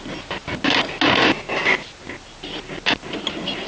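Plywood donut jig with carriage bolts being handled and adjusted on a stopped wood lathe: a string of sharp clicks and knocks with a short rattling scrape about a second in.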